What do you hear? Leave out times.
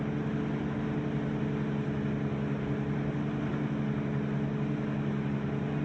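Wake boat's inboard engine running steadily at wakesurfing speed, a constant drone, over the rush of water churned up in the wake.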